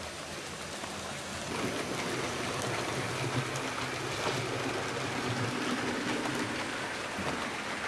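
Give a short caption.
HO-scale model trains rolling over the layout's track.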